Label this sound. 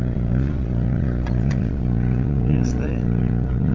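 boat engine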